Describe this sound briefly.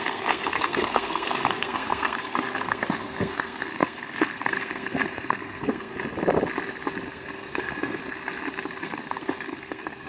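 Fendt 927 Vario tractor's six-cylinder diesel engine running under load as it drives past pulling a Zunhammer slurry tanker, loud as it comes close and fading as it moves away.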